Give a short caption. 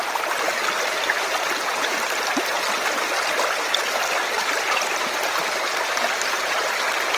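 Steady aquarium water noise: the filter's water splashing and bubbling into the tank, a continuous rush with fine bubbly ticks.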